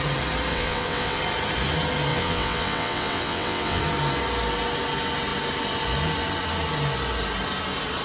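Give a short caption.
Steady fan-like rushing of air on a rolling road.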